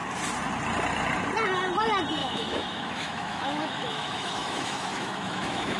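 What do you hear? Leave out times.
Steady rushing outdoor background noise.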